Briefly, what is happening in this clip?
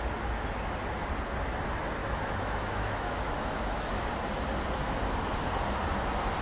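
Steady city road traffic noise.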